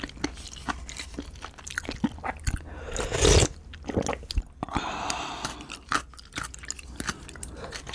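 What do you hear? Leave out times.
Close-miked eating of spicy budae-jjigae: wet, crunchy chewing of noodles and mushrooms with clicking mouth sounds throughout.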